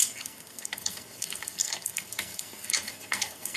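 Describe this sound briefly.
Ratchet wrench backing out the last 10 mm bolt of the oil-pan cover on a BMW S54 engine.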